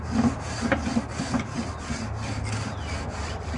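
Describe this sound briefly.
Wire grill brush scraping over a hot metal charcoal-grill grate in repeated back-and-forth strokes, cleaning it before the food goes on.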